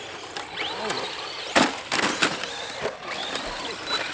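Electric RC cars crashing and tumbling on hard-packed dirt: about four sharp plastic knocks as the chassis hits the ground, the loudest about two seconds in, with the motors whining up and down in pitch.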